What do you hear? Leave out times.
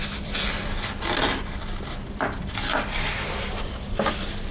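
Soft paper rustling as a page of a hardcover book is slowly lifted and turned by hand, with a few light clicks and taps from fingers on the paper.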